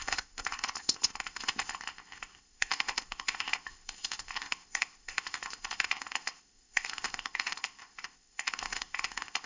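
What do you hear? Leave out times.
Fast, continuous typing on an Epomaker SK61 60% keyboard with Gateron optical brown switches and PBT keycaps: a dense run of key clacks, broken by a few brief pauses.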